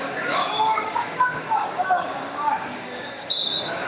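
Shouting voices of coaches and spectators around a wrestling mat, echoing in a large hall, with a short high whistle blast near the end.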